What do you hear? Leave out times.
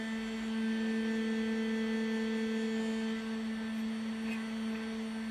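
Homemade CNC machine's spindle motor running at a steady pitch with a constant whine as its bit mills a block of carving wax.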